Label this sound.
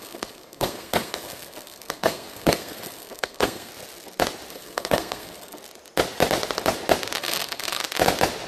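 firework cake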